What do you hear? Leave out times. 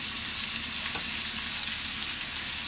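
Chopped cabbage and onion sizzling steadily in vegetable oil and butter in a frying pan, with a few faint light clicks.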